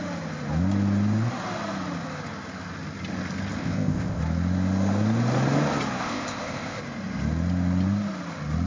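An off-road 4x4's engine is worked under load through a deep muddy rut. It revs up and drops back in repeated bursts, rising about four times.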